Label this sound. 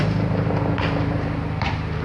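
basketball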